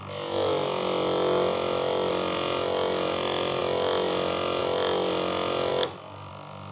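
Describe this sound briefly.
A chisel held against a spinning leather honing wheel charged with polishing compound, deburring and polishing the edge.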